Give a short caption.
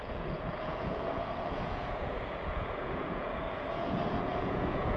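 Electric scooter riding along a road: steady wind buffeting on the chest-mounted microphone and tyre rumble, with a faint motor whine that rises and falls in pitch as the speed changes.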